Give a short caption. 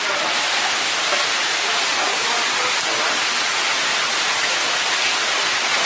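Steady rush of running water.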